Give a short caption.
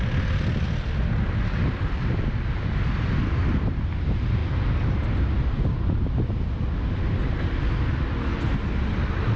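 Steady, loud rumble and hiss of a car driving through town streets: road and tyre noise with engine drone, level and unbroken throughout.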